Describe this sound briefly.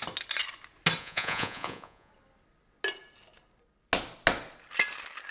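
Ice and metal clinking in a two-piece metal cocktail shaker.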